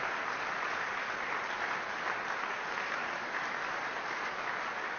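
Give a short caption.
An audience applauding.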